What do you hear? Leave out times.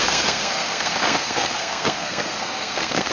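Diesel engine of a tanker truck working up a steep hairpin bend, growing louder as it comes close.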